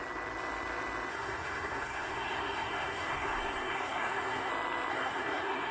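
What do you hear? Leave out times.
Stihl MSA 160 T battery chainsaw's electric motor spinning the bare drive sprocket with the bar and chain off, a steady whine that winds up quickly each time the trigger is pulled.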